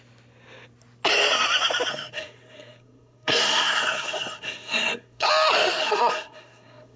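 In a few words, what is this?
baby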